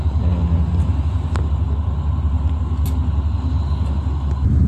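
Ship's engine running with a steady low rumble, heard on deck, with a couple of short sharp metallic clicks from the anchor windlass gear.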